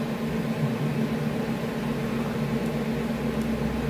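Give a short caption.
Lock pick working the pins inside an Assa Ruko Flexcore high-security cylinder.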